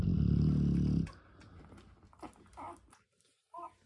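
A large mastiff-type dog gives a low rumble from the throat lasting about a second. Faint small sounds follow, with a brief higher sound near the end.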